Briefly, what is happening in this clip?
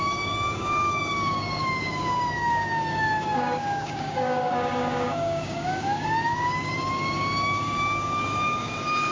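Federal Q mechanical siren winding up and coasting slowly back down in three long wails, heard from inside a fire squad truck's cab with the truck's engine humming underneath.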